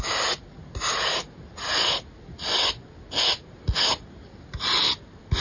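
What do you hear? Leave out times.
Brush strokes over a gold-painted styrofoam star.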